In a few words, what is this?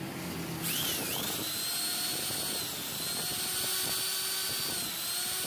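angle grinder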